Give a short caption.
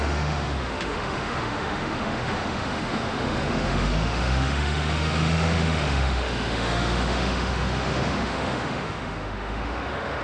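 Diesel double-decker buses pulling away and passing in road traffic, their engines revving up and easing off several times over a steady traffic noise.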